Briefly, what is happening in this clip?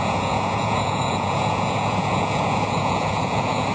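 New Holland CX840 combine harvester running steadily at working speed while threshing maize: an even engine hum under a constant rushing noise.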